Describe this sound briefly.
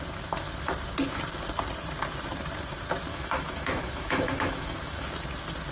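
Pork adobo sauce bubbling and sizzling in a pot as it boils down.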